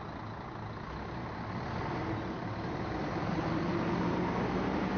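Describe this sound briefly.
Diesel coach's engine running at a bus stop.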